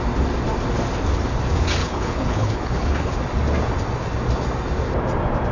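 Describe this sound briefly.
Steady low rumble of distant expressway traffic, a continuous hum of passing cars.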